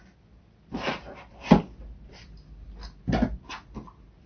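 A stamp set and its packaging being handled: a few short rustles and light knocks, the sharpest a little under two seconds in.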